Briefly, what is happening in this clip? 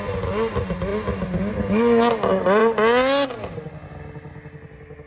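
Two-stroke snowmobile engine revving and easing off as the sled is ridden around, its pitch rising and falling with the throttle.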